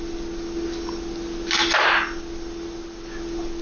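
A single short swish, rising and falling about halfway through, as a steel ruler is slid back into a nylon tool-tote pocket. A faint steady hum runs underneath.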